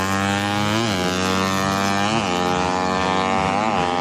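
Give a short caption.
Drag-racing motorcycle engine revved over and over.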